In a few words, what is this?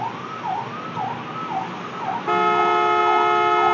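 traffic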